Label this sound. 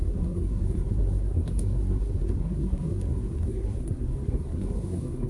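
car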